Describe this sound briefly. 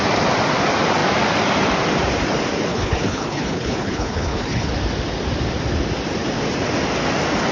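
Shallow forest creek rapids running over boulders: a steady rush of water.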